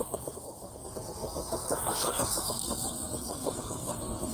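Tamiya Grasshopper II electric RC buggy running over grass: its motor and gears whining, with a fast rattle as it bounces across the turf.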